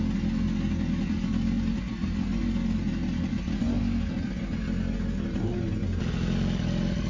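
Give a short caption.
Motorcycle engine running steadily under way, with road noise.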